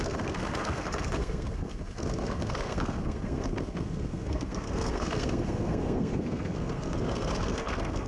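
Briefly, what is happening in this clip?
Wind rushing over an action-camera microphone on a moving e-mountain bike, with short knocks and rattles from the bike on the rough trail.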